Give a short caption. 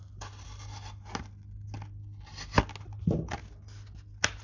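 Plastic blister packaging on a cardboard backing being cut and torn open: irregular crackling and tearing with a few sharp snaps of the plastic.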